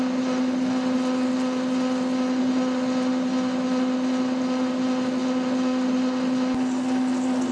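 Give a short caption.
Metal lathe parting off a metal pin, the parting tool and work giving a loud steady hum with overtones.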